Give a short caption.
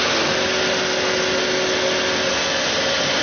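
Router spindle on a Mostly Printed CNC machine running at speed with a steady high whine while its bit cuts a groove along a curved profile in a fibreboard panel.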